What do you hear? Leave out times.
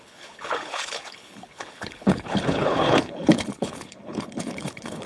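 Kayak paddle strokes.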